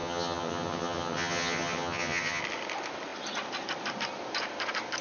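Hooked tambaqui thrashing at the surface close to the bank. A burst of splashing starts about one and a half seconds in, then a run of irregular sharp splashes follows, loudest near the end.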